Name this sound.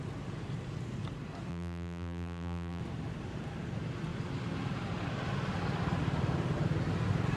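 traffic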